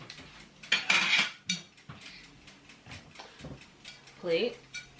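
Dinner plates clattering and knocking as a plate is taken out and handled, in a few sudden bursts about one to two seconds in, with smaller clinks after. A brief vocal sound comes about four and a half seconds in.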